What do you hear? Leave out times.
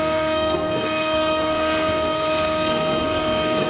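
Electric pusher motor and propeller of a Multiplex EasyStar radio-controlled plane running under power, recorded from a camera on the plane: a steady whine that holds one pitch, with a light rush of air under it.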